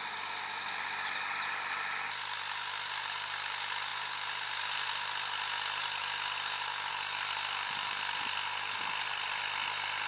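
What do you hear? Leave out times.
Sonalika DI 740 tractor's diesel engine running steadily while pulling a cultivator through the soil. It grows gradually louder as the tractor comes closer.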